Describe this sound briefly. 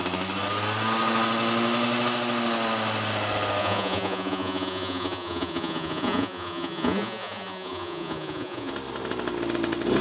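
Derbi Senda's small two-stroke engine with a Yasuni expansion-chamber exhaust, running on the stand.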